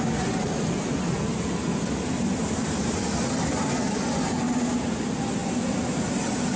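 Seoul Subway Line 4 electric train running, a steady, loud noise of the moving train with a low hum underneath.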